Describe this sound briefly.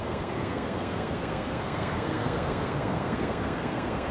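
Steady rush of ocean surf breaking on a sandy beach, mixed with wind buffeting the microphone.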